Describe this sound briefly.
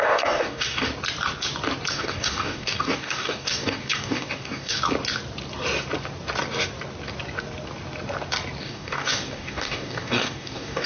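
Close-miked eating: chewing and biting with a steady run of short, wet mouth clicks and smacks, and a few louder, longer munching sounds.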